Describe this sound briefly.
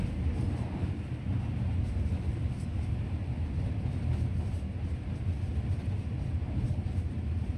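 Alishan Forest Railway passenger carriage running along the line, a steady low rumble heard from inside the car.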